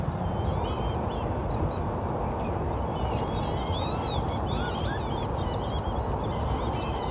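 A flock of northern lapwings calling: many short overlapping calls that rise and fall, starting about half a second in and busiest in the middle, over a steady low rushing background.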